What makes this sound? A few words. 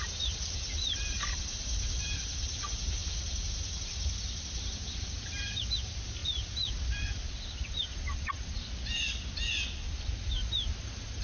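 chick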